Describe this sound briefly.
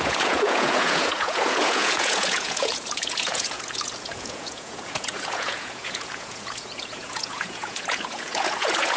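River water splashing and sloshing as a person is dunked under and lifted back out of it.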